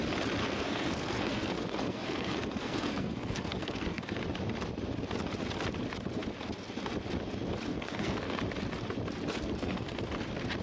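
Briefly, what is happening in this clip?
DN iceboat running over the ice at speed: a dense, steady noise of the runners on the ice and the rushing wind.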